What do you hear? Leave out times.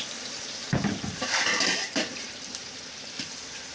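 Raw banana slices sizzling in hot oil in a large iron kadai.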